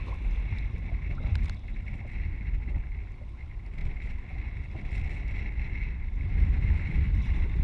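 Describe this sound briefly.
Wind buffeting the microphone of a camera on a sea kayak's deck, over the hiss and slosh of choppy waves against the hull. A few sharp splashes cut through.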